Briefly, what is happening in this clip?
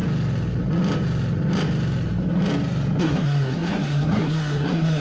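1982 Pontiac Trans Am's carbureted LS1 V8 with a Torquer V3 cam, started for the first time on a new build.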